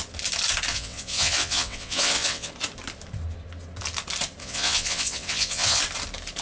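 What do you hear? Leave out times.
Panini Prizm basketball card pack wrappers being torn open and crinkled by gloved hands, in quick, irregular bursts of crackling with short pauses between packs.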